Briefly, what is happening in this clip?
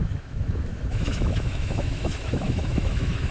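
Wind buffeting the camera microphone on a mountain bike descending dirt singletrack, a steady rumble of tyres on the trail with many small knocks and rattles from the bike over bumps.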